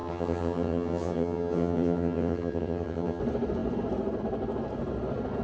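Racing motorcycle engine idling steadily.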